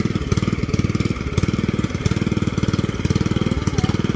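Engine of a water pump draining a pond, running steadily with a rapid, even firing beat.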